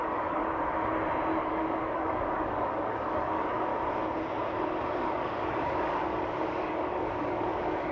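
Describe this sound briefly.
Boeing 747-400 freighter's General Electric CF6-80C2 turbofans running at taxi power, a steady jet whine and rush with a held low hum.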